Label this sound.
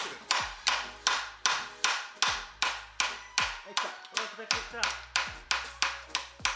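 hammer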